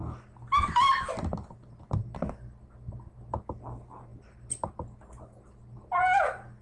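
Two short dog-like whimpering calls, a high whine about half a second in and a falling one near the end, with soft knocks and rustles between.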